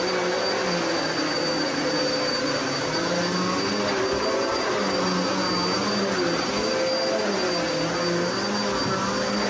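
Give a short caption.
Upright vacuum cleaner running steadily as it is pushed back and forth over carpet.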